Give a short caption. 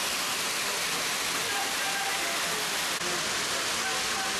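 Water pouring over the rim of the Fontana dell'Amenano's marble basin in a thin sheet and splashing down.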